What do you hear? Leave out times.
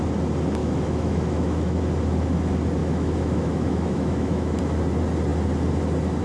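Steady drone of an aircraft cabin in cruise flight at about 30,000 feet: engine and airflow noise with a strong low hum and a few faint steady tones above it, unchanging throughout.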